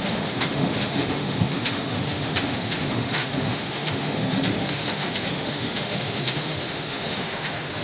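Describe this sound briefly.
Heavy thunderstorm rain falling steadily.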